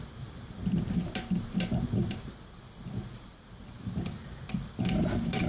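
A ratchet wrench turns the gear puller's centre screw in short strokes, clicking, as the direct-drive hub motor's rotor is drawn off its stator against the magnets' pull. A run of clicks comes about a second in, and a louder rasping stretch comes near the end.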